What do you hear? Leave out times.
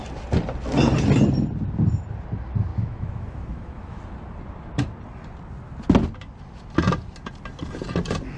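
Knocks and clunks of gear being handled in a pickup truck's bed.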